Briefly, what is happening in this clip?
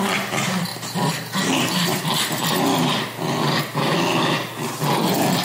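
Coton de Tulear dogs growling in play while tugging a toy between them. The growls come in bouts.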